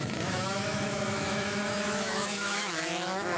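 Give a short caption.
Two drag-racing motorcycles launching and accelerating hard.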